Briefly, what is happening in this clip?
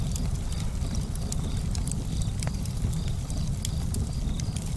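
Wood fire crackling: irregular sharp pops and snaps over a steady low rumble.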